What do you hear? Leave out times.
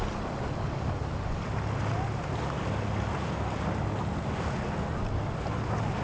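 Motorboat engines running with a steady low hum, under wind noise on the microphone and the wash of waves.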